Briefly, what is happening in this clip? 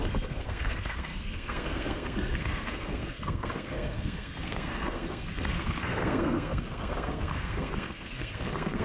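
Wind buffeting a GoPro microphone over the rattle and clatter of a downhill mountain bike riding fast over rough trail, with loud, irregular knocks throughout.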